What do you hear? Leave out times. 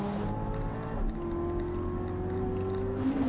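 Dodge Viper TA 2.0's V10, Corvette C7 Z06 and Mercedes-AMG GT-R drag racing from a 40 mph roll, engines at full throttle. A low rumble comes first.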